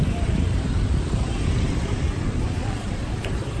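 Wind buffeting the microphone over steady street traffic noise, loud and strongest in the low end.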